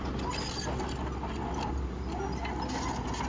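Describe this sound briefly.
Komatsu D31PX crawler bulldozer's diesel engine running with a steady low drone, with frequent clicks and clanks from the working machine.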